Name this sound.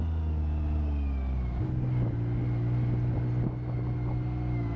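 UTV engine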